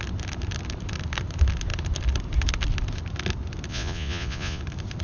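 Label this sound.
wind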